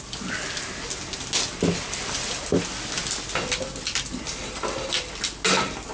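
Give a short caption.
Wood fire crackling and popping.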